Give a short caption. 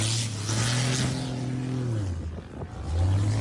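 Kamaz rally truck's diesel engine revving hard on soft sand.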